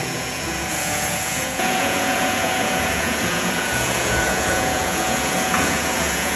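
Vacuum cleaner motor running steadily, with a constant rushing noise and a high whine. It gets louder about one and a half seconds in.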